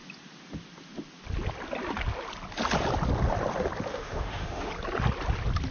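Kayak paddle strokes splashing and churning the water, beginning about one and a half seconds in, with irregular sloshing and low rumbling against the hull.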